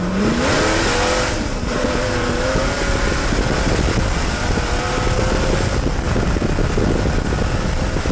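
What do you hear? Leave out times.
Prerunner truck's engine revving hard as the truck drives fast over sand.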